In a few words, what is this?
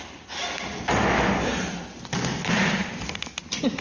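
window seat lid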